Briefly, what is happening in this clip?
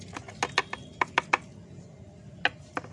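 Sharp clicks and taps in three quick clusters from an aquarium fish net being swished through and knocked against a plastic bucket of water, rinsing out harvested bloodworms.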